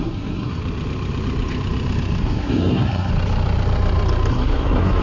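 An engine idling: a low, steady hum that grows slowly louder.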